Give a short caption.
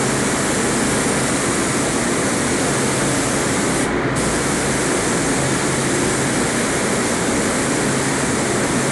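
Gravity-feed compressed-air paint spray gun hissing steadily while spraying paint, over a steady low drone.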